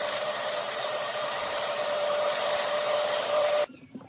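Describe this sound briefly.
A bandsaw cutting a thick wooden board with a steady motor hum. After a short break, a corded electric drill bores a hole in wood with a wide boring bit, its pitch rising and falling with the load. After another short break, an angle grinder fitted with a sanding disc sands the wood.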